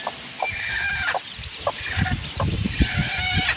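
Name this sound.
chickens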